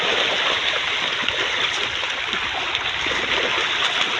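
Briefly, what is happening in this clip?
A dense shoal of pangas catfish (striped catfish) thrashing and splashing at a pond's surface, a continuous wash of churning water.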